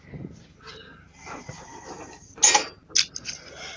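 Mostly quiet, with one sharp click about two and a half seconds in, followed by a few fainter clicks and taps.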